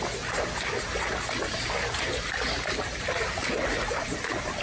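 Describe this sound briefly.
Water splashing and trickling in short, irregular splashes, as from someone swimming.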